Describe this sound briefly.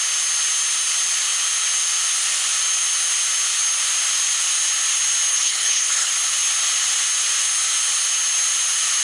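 Angle grinder winding down.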